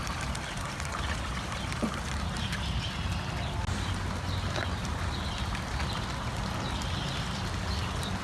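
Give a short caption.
Outdoor ambience.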